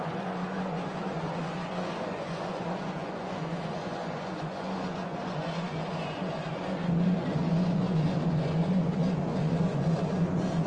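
Industrial washer extractor machinery running: a steady motor hum over a rushing noise, the hum growing stronger about seven seconds in.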